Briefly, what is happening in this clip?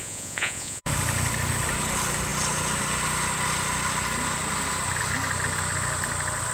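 Insects shrilling in a steady, high, even drone over a low background hum.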